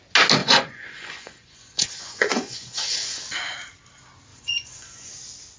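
Handling noise with a loud rustle and knock near the start and softer clicks and rustling after it. A little before the end comes one short high beep from a handheld infrared thermometer taking a reading.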